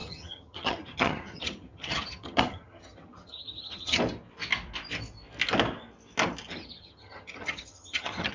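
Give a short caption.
European goldfinches in a wire cage giving short chirps and twitters, mixed with many sharp clicks and knocks from the birds moving about the cage.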